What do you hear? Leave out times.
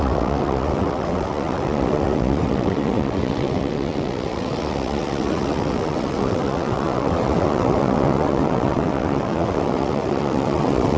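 Surf breaking on a sandy beach.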